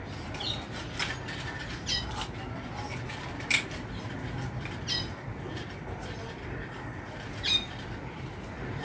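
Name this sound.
bird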